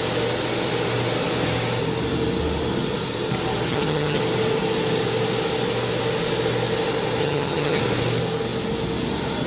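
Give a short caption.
Portable carpet-extraction setup (Air Hog vacuum with a Water Otter solution pump) running steadily while the wand is drawn across wet carpet, sucking up rinse water.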